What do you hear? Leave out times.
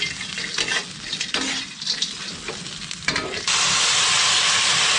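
Shredded squid stir-frying in a wok: hot oil sizzling while a metal spatula scrapes and knocks against the pan.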